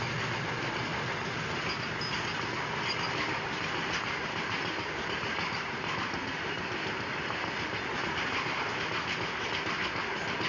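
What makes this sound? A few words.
freight train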